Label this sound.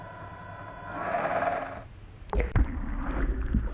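paddle wheel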